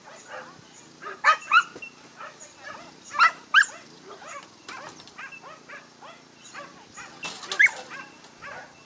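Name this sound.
dog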